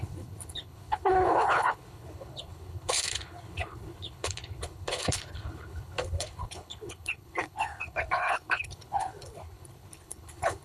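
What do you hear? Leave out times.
Polish chickens clucking.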